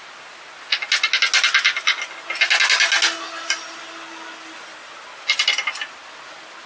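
Skeleton marionette clattering as it dances, rapid bursts of hard clicks from its wooden feet and limbs. Three runs of quick clicks, about eight to ten a second, about half a second in, around two and a half seconds in (the loudest), and a short run near the end.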